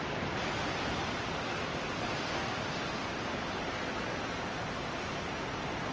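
Steady, even rush of sea waves as the tsunami comes in.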